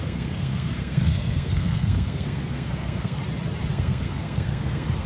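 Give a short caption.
Steady low, gusting rumble of wind buffeting the microphone outdoors, with no clear animal calls.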